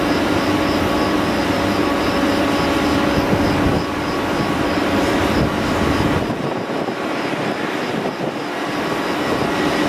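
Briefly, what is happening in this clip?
Electric locomotive drawing a train of double-deck coaches at low speed: a steady whine from its traction equipment and blowers, several held tones over the rumble of the train.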